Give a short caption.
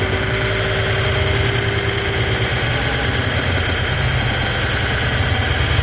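Car and front passenger tire running at speed through a critical-speed yaw test: loud rushing road and wind noise over a low rumble.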